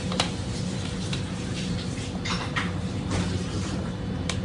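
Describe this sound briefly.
Ladle stirring in a large stainless-steel stockpot of stew, with scattered light clinks and a sharper knock of metal against the pot, over a steady low hum.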